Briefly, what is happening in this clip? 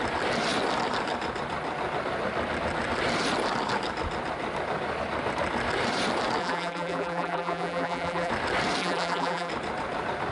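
Battery-powered LEGO City passenger train (set 60197) running on plastic LEGO track: its small electric motor whirs and the wheels rattle over the track.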